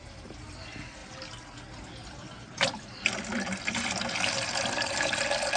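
Water poured from a bucket into a jar already partly full of water, a steady splashing stream that starts about three seconds in, just after a single knock. Lake water is being added to the jar of caught fish so its temperature matches the lake and they avoid thermal shock.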